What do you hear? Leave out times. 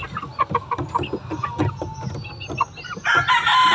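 Gamefowl chickens calling.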